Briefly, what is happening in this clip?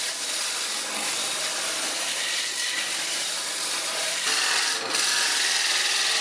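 Turning gouge cutting a spinning wood blank on a lathe, a continuous rough scraping hiss of shavings peeling off. It stops briefly a few times.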